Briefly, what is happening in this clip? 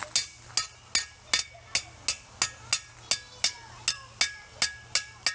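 Blacksmith's hand hammer striking a small piece of hot iron on a steel anvil while forging a nail. A few light taps come first.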